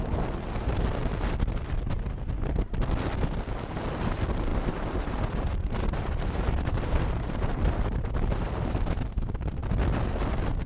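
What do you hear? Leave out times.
Wooden roller coaster train running fast on its wooden track, heard from on board, with heavy wind buffeting the microphone.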